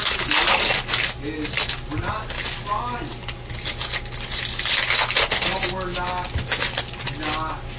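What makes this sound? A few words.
foil wrapper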